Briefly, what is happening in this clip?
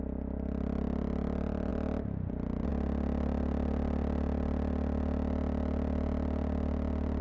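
Honda FMX650 single-cylinder engine running steadily while the motorcycle is ridden, heard from the rider's helmet.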